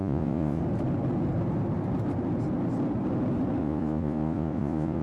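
Cabin noise inside a jet airliner in flight: the steady, low-pitched rush of the engines and the airflow past the fuselage.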